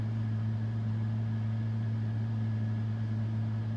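Steady low hum inside a combine cab, even throughout, with no distinct clicks or knocks.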